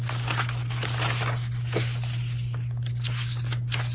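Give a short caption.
Pages of a thick softcover solutions manual being turned and riffled by hand, paper rustling in a string of quick swishes.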